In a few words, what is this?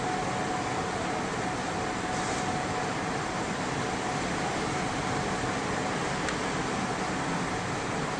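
fan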